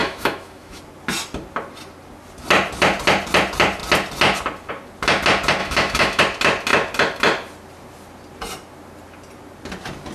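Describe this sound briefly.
Kitchen knife chopping garlic on a wooden cutting board.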